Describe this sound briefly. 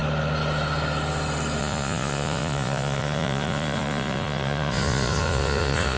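Diesel engine of a parked semi delivery truck running at a steady idle.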